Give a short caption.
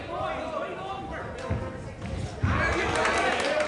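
Amateur boxing bout: voices of coaches and spectators calling out, with repeated sharp thuds of gloved punches and feet on the ring canvas.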